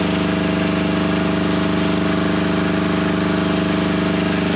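Kubota engine of a homemade DC generator running steadily at high revs, not yet loaded by its alternator.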